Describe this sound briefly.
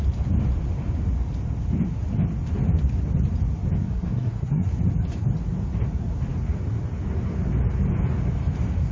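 Steady low rumble of an ITX-Saemaeul electric multiple-unit train running along the line, heard from inside the passenger cabin, with a few short clicks scattered through it.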